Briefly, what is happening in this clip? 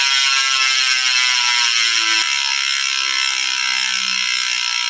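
DT Swiss 180 rear hub freehub buzzing as the wheel coasts, picked up by a mic clipped to the rear derailleur housing, so the ratchet comes through together with bearing and wheel vibration.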